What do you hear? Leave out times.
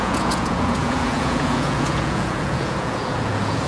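Steady street traffic noise from passing cars.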